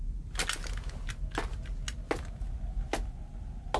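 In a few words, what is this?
footsteps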